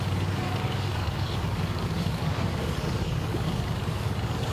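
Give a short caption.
An engine idling steadily, a continuous low rumble.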